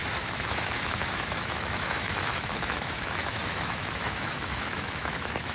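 Steady cold rain falling on a tent, heard from inside, a constant hiss with scattered individual drop hits.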